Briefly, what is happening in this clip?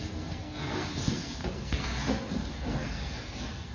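Two grapplers rolling on foam gym mats: bodies and limbs thudding and scuffing on the mats, with several sharp thumps.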